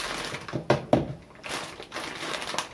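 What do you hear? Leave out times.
Plastic bag of wheat flour crinkling and rustling in irregular bursts as it is handled and opened.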